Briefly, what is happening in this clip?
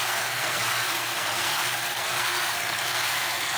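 Kobalt electric cement mixer running as a wet tumbler, its drum churning a big load of brass cartridge cases in soapy water: a steady, noisy rattling wash over a low motor hum.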